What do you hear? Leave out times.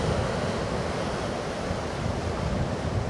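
Storm surf from Hurricane Delta breaking along a jetty, a steady rushing roar of waves.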